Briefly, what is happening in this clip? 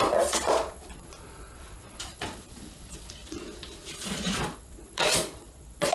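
Steel drywall taping knife scraping joint compound across a ceiling tape joint.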